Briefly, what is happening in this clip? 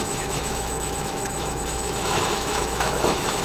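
Rummaging through a refrigerator: containers and packages being shifted on the shelves.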